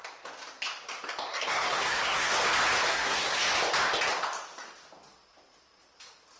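Audience applauding: a few scattered claps at first, then full applause for about three seconds that dies away.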